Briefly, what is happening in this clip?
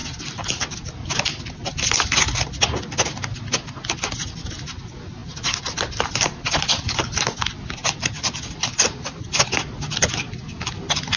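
A sheet of brown origami paper crinkling and crackling as it is folded and creased by hand: many short, crisp crackles at an irregular pace.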